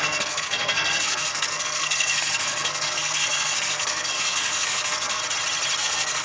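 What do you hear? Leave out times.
Bridgeport milling machine fly-cutting the top of a drill press table, the motor and the cutter's interrupted cut sped up eightfold into a steady, fast mechanical rattle.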